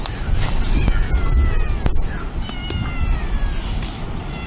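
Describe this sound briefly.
A kitten meowing: thin, high-pitched meows that fall in pitch, about three of them. A few sharp snips of scissors cutting through fin spines.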